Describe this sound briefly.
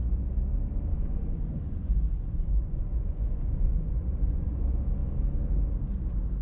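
Car driving, heard from inside the cabin: a steady low engine and road rumble.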